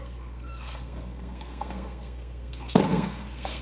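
Steady low electrical hum of room tone, with one short loud vocal sound, a grunt- or bark-like utterance, about three seconds in.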